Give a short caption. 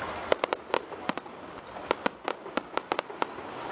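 Aerial fireworks display: many sharp bangs from bursting shells in quick, irregular succession, with a continuous hiss between them.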